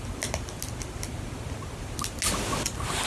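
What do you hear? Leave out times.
Scattered sharp clicks and light rustling from hands handling a plastic L.O.L. Surprise toy ball and its paper message card.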